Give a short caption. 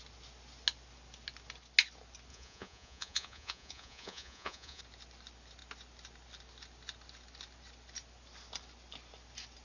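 Screwdriver turning out the trigger-guard screws of a Colt black-powder revolver: scattered light metallic clicks and ticks as the blade seats and the small screws are handled and set down.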